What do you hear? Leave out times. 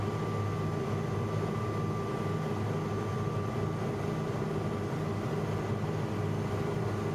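A powerboat's engine running steadily at a cruising speed of about 20 knots, with the rush of its wake churning behind the stern.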